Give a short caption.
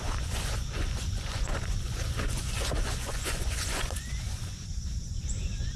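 Outdoor yard ambience: dogs' footsteps and rustling in grass, with scattered clicks and brushing sounds close to the microphone over a steady low rumble and a faint steady high hiss.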